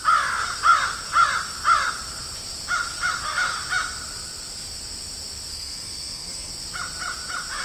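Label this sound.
crow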